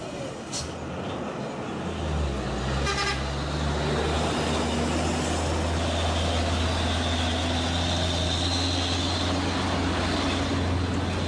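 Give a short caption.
Heavy diesel trucks grinding uphill under load, their engines running with a steady low drone, mixed with passing car and motorbike traffic and a vehicle horn toot.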